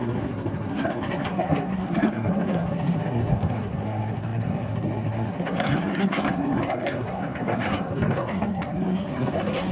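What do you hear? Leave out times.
Kobelco hydraulic excavator's diesel engine running steadily under load, with a tone that rises and falls as the arm and bucket work. Stones knock and scrape against the toothed bucket as it digs into rocky soil.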